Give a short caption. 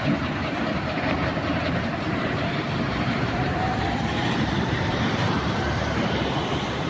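Outdoor roadside vehicle noise.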